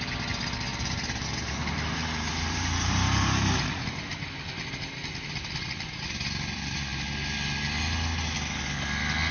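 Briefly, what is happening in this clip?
Paramotor engine running during a powered paraglider takeoff.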